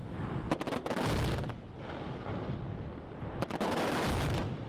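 Fireworks going off in two volleys, about a second in and again about three and a half seconds in. Each volley is a few sharp cracks followed by about a second of dense bursting and crackling.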